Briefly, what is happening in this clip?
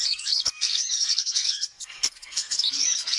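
Bird-lure recording of mixed sunbird calls: dense, rapid, high-pitched chirps and twitters, almost unbroken, with a couple of short pauses.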